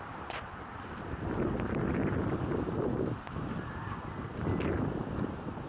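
Wind buffeting the microphone in uneven gusts, strongest from about one and a half seconds in and again briefly near the end, with a few faint clicks.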